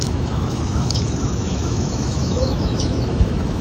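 Wind buffeting the microphone, a steady low rumble, with a few faint high ticks scattered through it.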